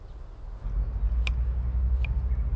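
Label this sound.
vehicle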